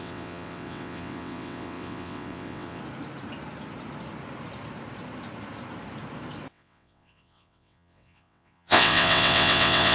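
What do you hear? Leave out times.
Three-cylinder two-stroke Tohatsu 50 outboard running steadily on a test stand, with cooling water splashing.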